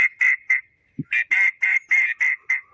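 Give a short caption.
Duck calls.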